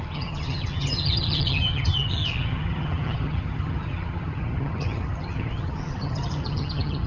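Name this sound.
crow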